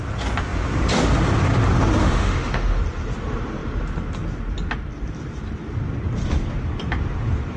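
Hydraulic floor jack being pumped with its long handle to lift a car, a sharp click at several of the strokes, over a steady outdoor rumble that swells about a second in.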